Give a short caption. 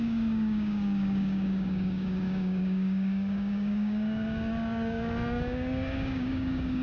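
BMW S1000RR inline-four sport-bike engine with an Akrapovic exhaust, heard onboard at track speed over steady wind rush.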